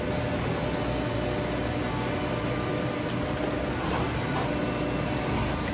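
Steady mechanical hum and rumble of factory machinery around a Trumpf Trumatic 2020R CNC turret punch press, without distinct punching strokes.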